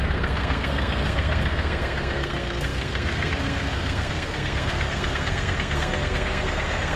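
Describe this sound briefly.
Jeep Wrangler's swapped-in 2.0 TDI four-cylinder diesel running at low speed with a steady clatter as it crawls over a rocky, muddy trail. It grows louder as it comes up close.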